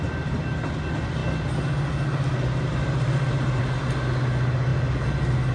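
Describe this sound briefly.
Metra commuter train of bi-level gallery cars rolling past, with steady wheel-on-rail noise under the low, even drone of the diesel locomotive.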